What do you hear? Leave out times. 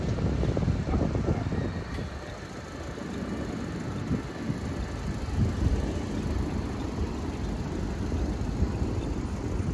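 City street traffic at a tram crossing: the fluctuating noise of cars, motor scooters and trams passing.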